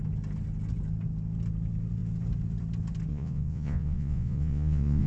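Peugeot 106 engine running steadily at low revs, heard from inside the cabin while driving off-road, then revving up near the end as its pitch rises. A few light knocks and rattles from the car can be heard along the way.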